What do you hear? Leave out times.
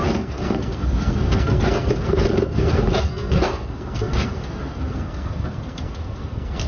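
Seaton Tramway's narrow-gauge electric tram running on its rails.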